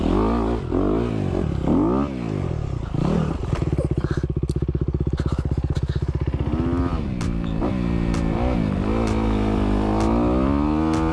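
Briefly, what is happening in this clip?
Honda CRF250 four-stroke single-cylinder dirt bike engine under way on a rocky trail, its pitch rising and falling with the throttle.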